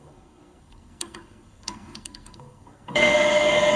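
A few light clicks as a rusty round-head bolt is handled on a wooden workbench. About three seconds in, a drill press comes in suddenly, running steadily with a hum and a whine as it spins the bolt in its chuck for sanding.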